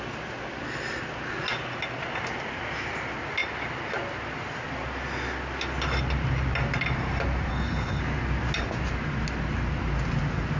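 Sharp metallic clicks and clinks of a combination wrench on a new oxygen sensor as it is tightened into the exhaust manifold: a few scattered clicks at first, more of them later on. A low rumble comes in about five and a half seconds in.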